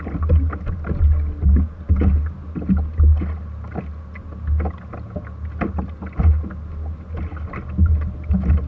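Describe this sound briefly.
Small boat sitting on the water with a steady low rumble and irregular knocks and thumps through the hull and deck as people shift about.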